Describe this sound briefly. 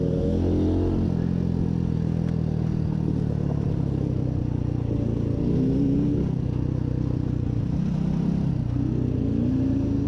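Mutt Motorcycles single-cylinder motorcycle engine being ridden off-road, revving up in repeated rising surges and easing off between them as the throttle is worked.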